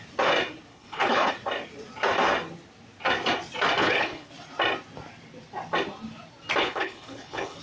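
Kitchen utensils knocking and scraping while a paratha is made: about ten irregular strokes, roughly one a second.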